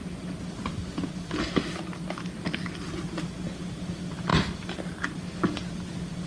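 Plastic lid being pressed and worked onto a plastic cup: faint scattered clicks and taps, with one sharp click about four and a half seconds in, over a faint steady hum.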